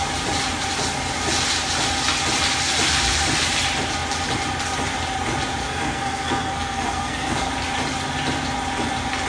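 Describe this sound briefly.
Milking-parlour machinery running steadily: the vacuum and milk lines of milking units on the cows, with a constant whine.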